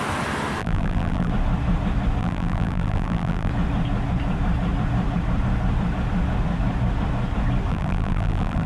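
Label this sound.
laundromat machines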